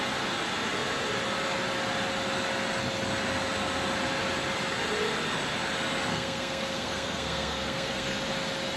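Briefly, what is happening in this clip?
Doosan DNM400 vertical machining center running while its spindle head is jogged along the Z axis: a steady mechanical hum with a constant mid-pitched whine.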